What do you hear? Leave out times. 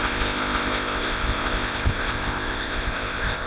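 Dirt bike engine running steadily as the bike is ridden over a rough stony track, heard from the rider's helmet camera.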